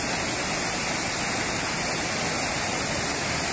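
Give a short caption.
Waterfall.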